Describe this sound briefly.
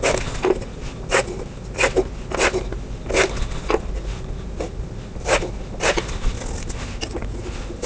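Chalk on a blackboard: scattered scratching strokes as guide lines are ruled along a straightedge.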